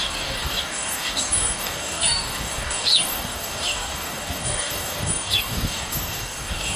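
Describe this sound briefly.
Wind chimes ringing irregularly in a gusty wind.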